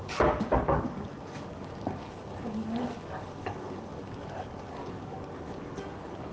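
Thick tauco sauce sizzling in a pan while a wooden spatula stirs it, with a few knocks and scrapes of the spatula against the pan about half a second to half a second in.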